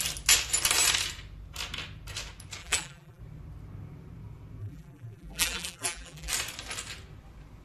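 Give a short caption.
Tiny ceramic dishes clinking and rattling against each other as pieces are handled from a pile.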